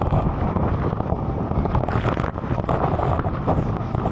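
Loud, dense rushing of the Iguazu Falls waterfall and its drenching spray, with water pelting the microphone in many small hits, together with wind buffeting.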